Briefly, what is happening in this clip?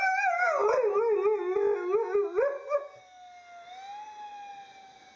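American Staffordshire Terrier howling in imitation of a siren, in two long wavering howls.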